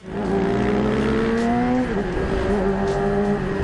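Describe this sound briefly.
2020 Yamaha R6's 599 cc inline-four with an Akrapovic full exhaust, heard from the rider's seat, accelerating through the gears: the engine note climbs, drops at each upshift and climbs again.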